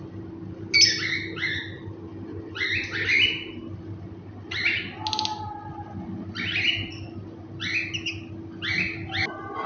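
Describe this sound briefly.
Small caged parrots chirping.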